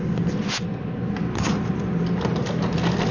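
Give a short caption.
Montgomery KONE hydraulic elevator heard from inside the closed cab.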